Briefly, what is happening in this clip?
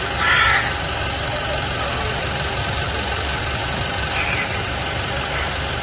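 A bird cawing over and over.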